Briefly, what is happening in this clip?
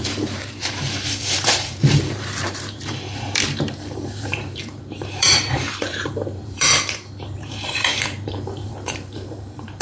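Someone eating with a metal spoon: the spoon clinks and scrapes against a plate at irregular moments, between chewing and other mouth noises.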